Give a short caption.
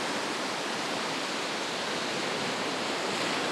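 Black Sea surf breaking and washing over the sandy shallows: a steady rushing wash that swells and eases gently as each wave comes in.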